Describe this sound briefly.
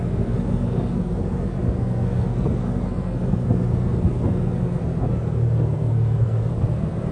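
Off-road buggy's engine running steadily while driving, heard from the open cab with wind on the microphone.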